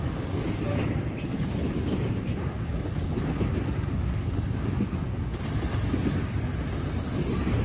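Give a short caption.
Double-stack intermodal container cars of a freight train rolling past on the rails: a steady, loud rumble of steel wheels on track, with occasional faint clicks.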